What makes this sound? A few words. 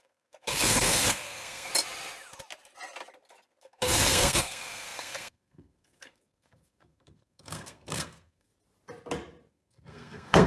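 miter saw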